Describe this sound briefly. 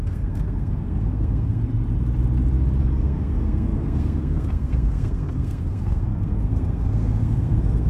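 Interior sound of a 1990 Volkswagen Jetta on the road: its 1.8-litre gasoline engine runs under way with tyre and road noise, its note rising and falling with speed.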